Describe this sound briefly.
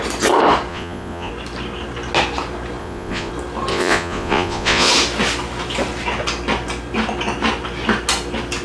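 A person eating beef-bone soup (gomtang).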